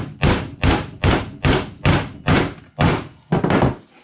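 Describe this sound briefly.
Claw hammer driving a nail into a wooden board.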